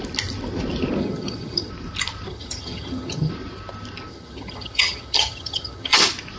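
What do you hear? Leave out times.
Close-miked eating of eba with egusi soup by hand: chewing and wet mouth and lip smacks, heard as many sharp clicks.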